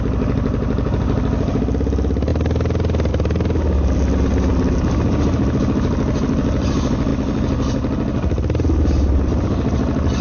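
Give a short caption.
Onboard sound of a 250 cc trail motorcycle running at low speed on a dirt trail, the engine rumbling steadily.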